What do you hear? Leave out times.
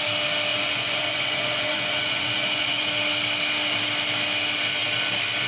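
CNC router spindle running with its bit carving a relief into a wooden door panel: a steady whine over the hiss of cutting wood.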